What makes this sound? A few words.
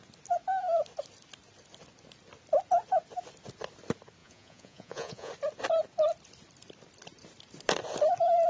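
cat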